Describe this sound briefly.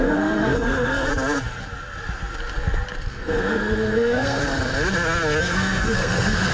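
125 cc pit bike engine under way on a dirt track, its pitch climbing and dropping in repeated surges as the rider opens and closes the throttle and shifts gears. Wind rushing over the microphone runs under the engine.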